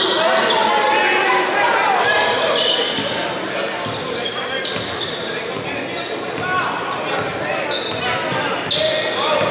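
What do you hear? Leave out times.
Basketball game sounds in a large echoing gym: a ball bouncing on the hardwood court with scattered sharp knocks and squeaks over a background of players' and spectators' voices.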